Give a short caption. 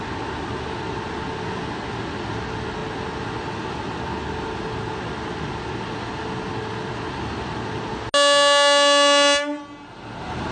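A WAP-7 electric locomotive standing at a platform with a steady hum from its blowers.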